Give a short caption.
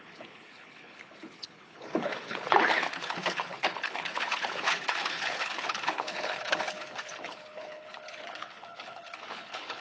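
Horse hooves clopping and a one-horse gig's wheels rolling over stones, with water splashing as it crosses a shallow ford.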